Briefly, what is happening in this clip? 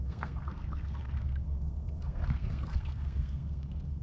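A kayak being paddled through shallow, weed-choked water: paddle blades dipping and splashing, water dripping off them and the hull brushing through floating vegetation, over a steady low rumble.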